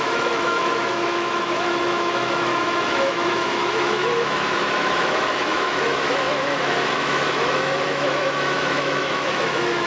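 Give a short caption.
Motorboat engine running steadily, a continuous drone that holds its pitch.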